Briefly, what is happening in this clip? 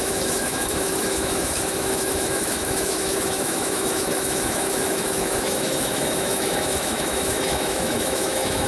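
CNC vertical lathe turning a cast iron turbo compressor housing: steady machine running and cutting noise with coolant splashing onto the spinning part.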